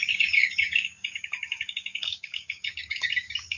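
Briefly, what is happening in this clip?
Swiftlets twittering: dense, rapid high chirping trills that repeat almost without pause.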